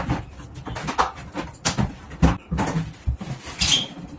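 Large corrugated cardboard box being tipped and opened by hand: irregular scrapes, rustles and knocks of the cardboard and its flaps, with a short high squeak about four seconds in and a sharp knock near the end.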